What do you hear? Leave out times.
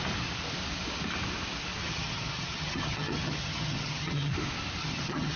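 BR Mark 1 passenger coaches rolling slowly past, their wheels clicking over the rail joints above a low rumble.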